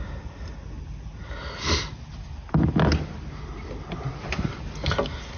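Hands working a diesel fuel injector loose from a Volvo 1.6D engine's cylinder head: faint handling noise, with two sharp clicks about two and a half seconds in and a few lighter clicks later.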